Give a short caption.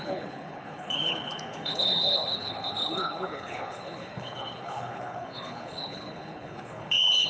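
Busy wrestling tournament hall: a steady hubbub of voices and shouts, with about eight short, steady, high whistle blasts from referees on neighbouring mats.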